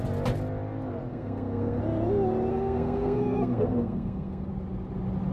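BMW X5's V8 engine heard from inside the cabin, pulling under acceleration: its note climbs, steps up and holds, then drops away about three and a half seconds in as it eases off.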